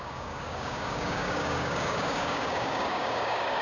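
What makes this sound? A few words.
freight train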